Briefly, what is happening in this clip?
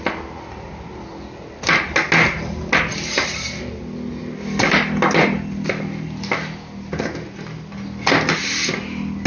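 Scissors snipping through thin black plastic drip-irrigation tubing, one cut after another.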